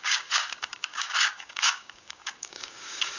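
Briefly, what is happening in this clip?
Plastic Eastsheen 2x2 puzzle cube being turned by hand: an irregular run of sharp clicks, about a dozen, with short scrapes as the layers rotate. The mechanism feels dry and scratchy and does not corner-cut.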